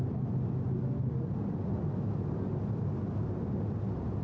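Steady low engine rumble of a river sightseeing boat underway, with an even hiss over it.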